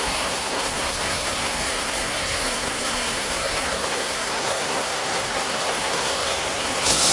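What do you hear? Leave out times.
Steady rush of a waterfall and of water tumbling over rocks in a stream.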